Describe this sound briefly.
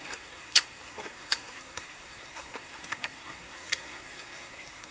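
A person eating roasted chicken by hand: irregular wet clicks and smacks of chewing and lips over a steady low hiss.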